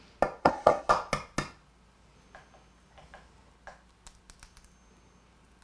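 Egg tapped six times in quick succession against the rim of a stainless steel mixing bowl to crack it, each tap with a short ring, followed by a few faint clicks.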